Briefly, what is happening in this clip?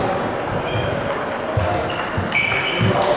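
Table tennis rallies in an echoing sports hall: the ball clicking sharply off bats and table in quick runs of knocks, with short high squeaks of shoes on the wooden floor and voices in the background.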